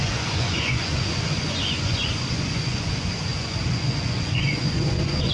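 Open-air ambience: a steady low rumble and a thin, steady high tone, with about five short bird chirps scattered through it, two of them close together about two seconds in.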